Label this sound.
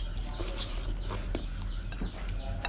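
slurping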